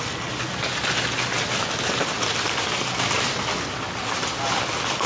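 Dry fallen leaves crackling and rustling underfoot as someone walks through leaf litter, a dense run of small irregular crackles, with one slightly louder crackle near the end.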